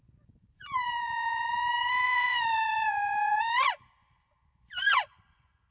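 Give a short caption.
Bull elk bugle blown on a hand-held bugle tube call.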